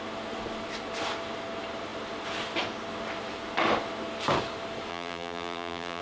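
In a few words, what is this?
knocks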